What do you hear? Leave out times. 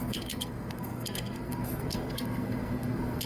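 Light metallic clicks and taps, many short ones scattered through, as an open-end wrench works on nylock nuts set against springs. A steady electrical hum runs underneath.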